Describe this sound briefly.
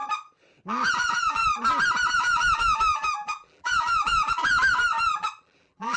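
RedBone goose call blown in clear-air style, giving a clear hail: long, loud strings of fast, high-pitched honking notes, broken into several runs by short breaths.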